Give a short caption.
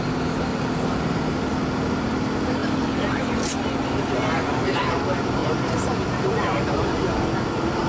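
Steady engine hum and road noise inside a moving vehicle, with voices under it.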